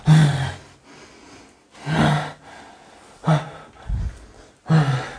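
A person's heavy breaths, four of them about a second and a half apart, each carrying a low droning tone.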